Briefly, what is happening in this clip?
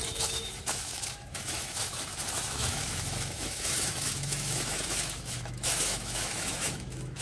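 Aluminium foil crinkling and crackling as hands fold and press it closed around a fish packed in coarse salt, a steady run of sharp rustles.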